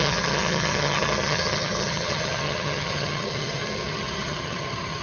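Motor vehicles running on a rain-soaked road: engine noise that slowly fades, over the steady hiss of heavy rain and wet tyres.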